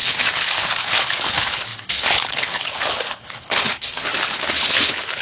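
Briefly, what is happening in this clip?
Heavy-duty aluminium foil crinkling and crumpling as it is folded and pressed by gloved hands, wrapping a smoked beef short rib; a steady run of crackles with a few short pauses.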